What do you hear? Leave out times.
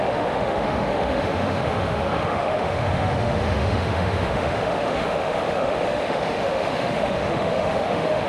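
Freight train of tank wagons hauled by an electric locomotive passing.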